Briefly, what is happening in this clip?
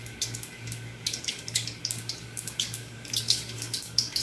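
Seeds sizzling in hot oil in a kadai.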